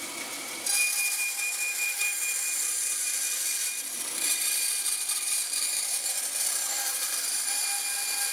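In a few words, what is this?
bandsaw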